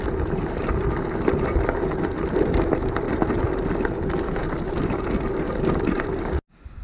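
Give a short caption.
A mountain bike rolling over a loose gravel track: tyres crunching on stones and the bike rattling steadily with many small clicks.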